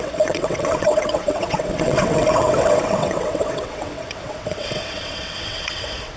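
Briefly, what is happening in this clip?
Scuba regulator breathing underwater.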